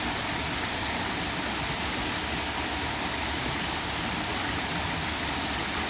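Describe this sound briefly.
Small woodland waterfall pouring steadily over a rock ledge into a shallow pool, with the stream rushing on over stones below it.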